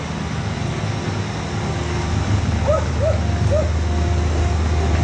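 Diesel engine of compact earthmoving equipment running steadily under work, with runs of short squeaks, about three a second, in the second half.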